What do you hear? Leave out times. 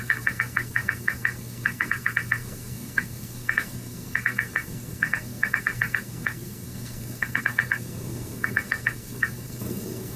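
Smartphone keyboard clicks as a text message is typed on the touchscreen, coming in quick runs of several taps with short pauses between words.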